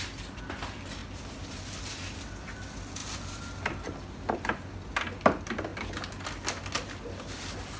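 Sharp crackles and clicks of a plastic bag being handled, clustered over about two seconds midway. A few faint, short, rising squeaks from newborn puppies.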